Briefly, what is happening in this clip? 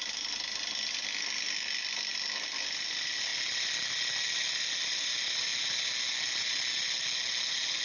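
Power-tool motors start up and run.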